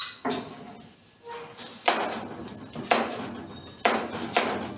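Chef's knife cutting a carrot into sticks on a plastic cutting board: a sharp knock each time the blade meets the board, several strikes at uneven spacing of roughly a second, each ringing on briefly.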